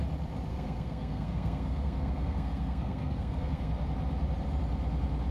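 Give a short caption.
Scania CL94UB city bus's Scania DC9 five-cylinder diesel engine running, heard from inside the passenger cabin.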